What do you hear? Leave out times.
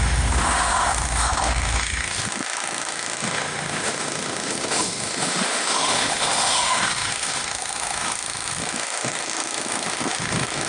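Snow shovel blade scraping along a paved driveway in repeated pushes.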